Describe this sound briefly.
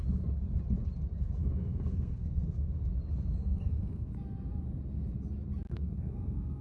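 Steady low rumble of ambient noise.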